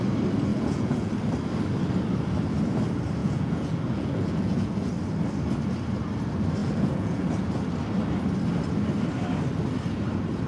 Poznan, city limits, close to Morasko Campus - fright train
a very long fright trains passing just in front of the mics. every passing car has slightly different characteristic of its rumble and wailing.